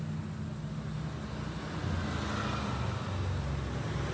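A motor vehicle's engine running steadily with traffic noise, getting louder and lower-pitched about two seconds in.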